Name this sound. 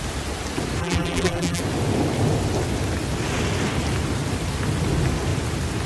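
thunderstorm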